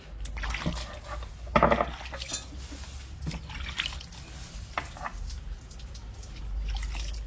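Water splashing and dripping as split spiny lobster halves are rinsed by hand with water from a plastic container, with scattered small splashes and knocks. The loudest splash comes about one and a half seconds in.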